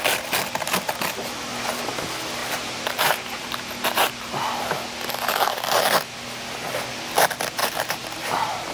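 Irregular scraping, rustling and small clicks of hands and a cloth rag working at the plastic side trim of a car seat, over a low steady hum.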